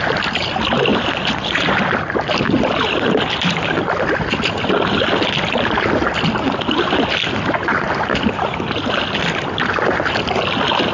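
Inflatable kayak being paddled on a lake: water splashing and dripping from the paddle strokes and lapping at the hull. The splashes come irregularly, with no steady beat.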